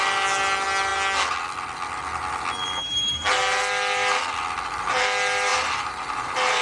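Calliope whistle pipes played from a keyboard, sounding held chords: one long chord of about two seconds, then after a gap three shorter chords, all over a steady low rumble.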